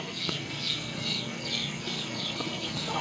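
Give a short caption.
Many chicks peeping continuously in fast, high, falling chirps, with occasional lower clucks.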